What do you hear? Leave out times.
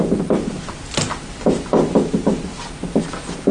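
Marker writing on a whiteboard: a faint, irregular run of short strokes as the letters are drawn.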